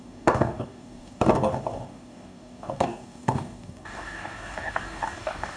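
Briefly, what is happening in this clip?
Kitchen knife cutting a peeled kabocha squash on a wooden cutting board, with the chunks set into a bowl.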